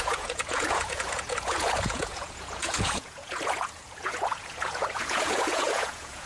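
Shallow water lapping and splashing against a rocky shoreline, with a low rumble underneath. About two and a half seconds in it cuts abruptly to a quieter, different recording of water.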